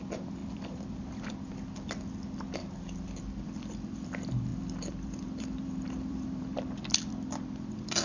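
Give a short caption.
Close-up chewing and biting of grilled chicken.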